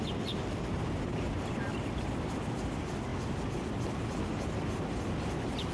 富山村, Beinan Township - Birds and waves
birds, Sound of the waves, The weather is very hot
Zoom H2n MS +XY